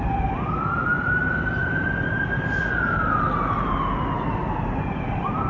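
Emergency-vehicle siren wailing: the pitch sweeps up quickly about half a second in, holds high, slowly falls, then sweeps up again near the end.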